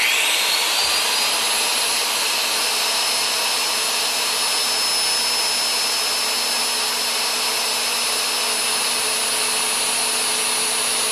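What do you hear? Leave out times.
Old corded circular saw (Skilsaw) switched on and spinning free with no cut, giving a steady high motor whine.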